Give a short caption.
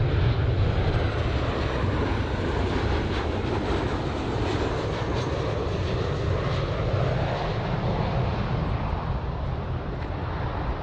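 Jet engine noise from a Boeing 737-800's twin CFM56-7B turbofans at approach power, as the airliner comes in to land with its gear down. It is a steady, dense rush with a deep low rumble and a faint thin high whine above it.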